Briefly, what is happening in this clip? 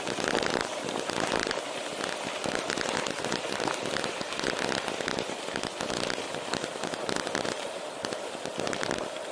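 Gravel bike rolling fast down a dirt road: a dense, continuous crackle of the tyres on loose gravel, with frequent sharper clicks and rattles from bumps.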